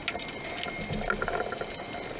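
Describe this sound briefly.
Underwater ambience heard through a diver's camera: a steady faint hiss with scattered ticks.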